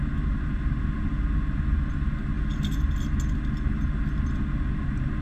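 Jeep engine idling steadily, with a few light metallic clinks about two and a half seconds in.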